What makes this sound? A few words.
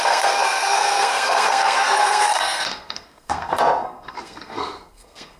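band saw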